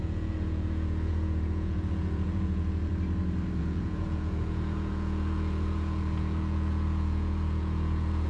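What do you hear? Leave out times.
Pickup truck engine running steadily close by while pulling a water tank trailer.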